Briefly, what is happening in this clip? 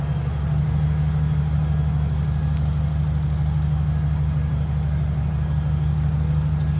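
A steady low engine hum, like a vehicle idling, with faint high trilling coming and going above it.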